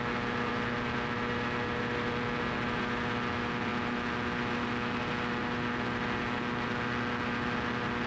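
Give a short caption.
Ultralight aircraft engine and propeller running steadily in cruise flight: a constant drone that holds one pitch, with a rushing noise of air over it.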